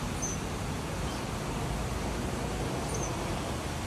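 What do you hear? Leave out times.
Steady hiss of rain with road traffic; a vehicle passes on the wet road.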